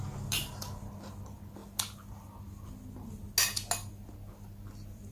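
A metal spoon clinking and scraping against a plate a few times, the sharpest pair of clinks close together a little past halfway, over a steady low hum.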